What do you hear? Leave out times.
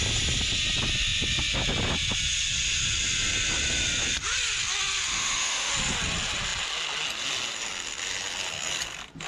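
Zip line trolley pulleys running along the steel cable: a whine that climbs in pitch as the rider gathers speed, holds.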